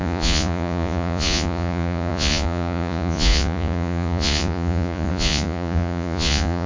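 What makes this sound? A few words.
ticking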